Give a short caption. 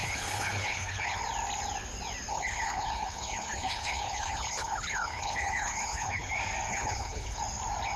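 Bird chorus: many short chirps and whistled calls over a steady droning chorus.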